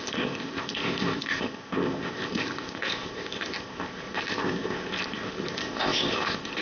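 Close-up chewing of a mouthful of mutton curry and rice, with irregular wet mouth clicks and smacks; a louder burst right at the start as a handful goes into the mouth.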